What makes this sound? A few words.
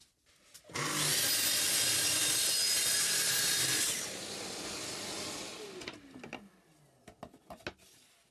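tracksaw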